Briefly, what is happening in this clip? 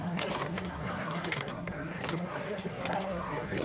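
Ballfield ambience: scattered sharp clicks and knocks at irregular intervals, with faint voices in the background over a steady low hum.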